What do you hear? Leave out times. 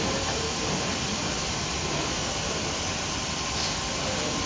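Steady hiss and hum of running process equipment, with faint voices in the background and a few short clicks of handling.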